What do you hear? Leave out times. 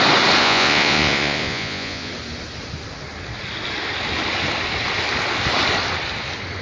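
Small waves breaking and washing up a sandy beach.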